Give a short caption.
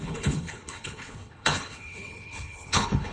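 A dog pawing and nosing at things in a kitchen sink: irregular knocks and clattering.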